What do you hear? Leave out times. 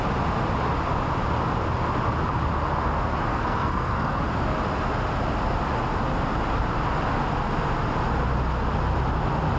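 Steady din of city road traffic, a continuous rumble with no pauses, swelling in the bass now and then as heavier vehicles pass.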